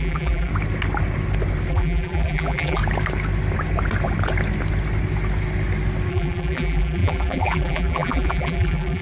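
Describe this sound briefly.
Koi slurping and splashing at the water surface as they take floating pellets.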